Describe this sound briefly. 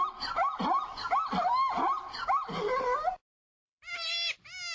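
A series of separate animal call recordings, one after another with short gaps.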